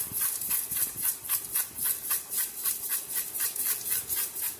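Cut citron pieces and coarse rock salt being shaken in a container, a rhythmic rattling swish about four strokes a second, mixing the salt through for citron pickle. It stops just before the end.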